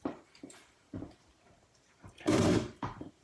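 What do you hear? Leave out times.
Kitchen knife scoring a raw strip steak on a ceramic plate: scattered faint taps and scrapes of the blade against the plate.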